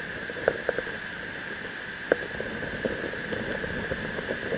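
Steady hiss of a mountain stream's running water, with a few light clicks and taps from close by.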